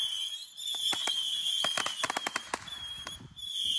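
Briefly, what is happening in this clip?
Cutting Edge Silver Missile Base firework firing its 300 small whistling missiles in quick succession: a near-continuous string of high whistles, each missile ending in a sharp bang, with the bangs coming singly and in fast volleys.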